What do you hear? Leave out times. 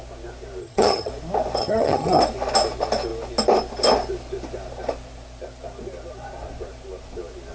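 Metal U-bolts and hardware clinking and rattling in a plastic container as they are rummaged through by hand, in irregular bursts with sharp clicks, over a steady low hum.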